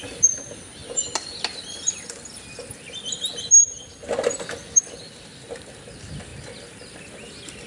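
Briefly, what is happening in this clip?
Steady road and wind noise from riding along a village road, with birds chirping in short high notes again and again.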